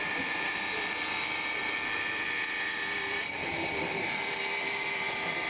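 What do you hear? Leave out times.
Motor of a hand-guided glass edge-polishing machine running steadily with a high whine as its water-fed wheel works the edge of a glass panel.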